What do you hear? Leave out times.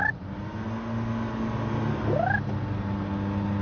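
Ultralight trike's engine running steadily with a low drone.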